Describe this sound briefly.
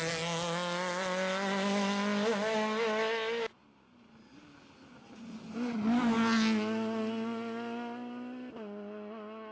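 Rally car engines at full throttle passing at speed, revving up through the gears with a dip in pitch at each shift.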